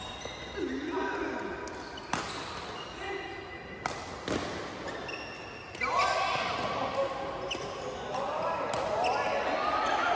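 Badminton rackets striking shuttlecocks in rallies, sharp cracks about once a second with reverberation from a large hall. Court shoes squeak on the mat, and people's voices run through the second half.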